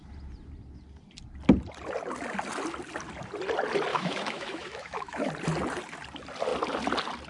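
Kayak paddle strokes: water splashing and dripping off the blade in several swells as the kayak is paddled. A sharp knock about one and a half seconds in is the loudest sound.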